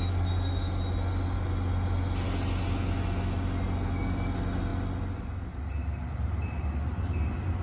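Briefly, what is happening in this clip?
Diesel train at close range: the locomotive's engine runs with a steady low drone, with short bursts of air hissing.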